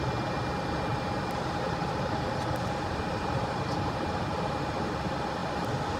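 Fume extractor fan running: a steady whir with a faint constant tone, and a few tiny ticks.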